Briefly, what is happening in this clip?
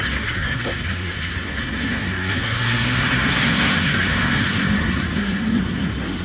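An engine running steadily.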